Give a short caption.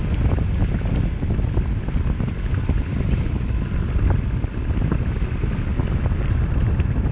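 Wind buffeting the microphone of a camera carried in flight on a tandem paramotor: a steady, loud, low rush of air noise.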